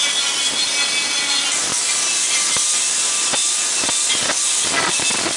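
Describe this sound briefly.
A few sharp clicks as a disc is fitted to a handheld angle grinder.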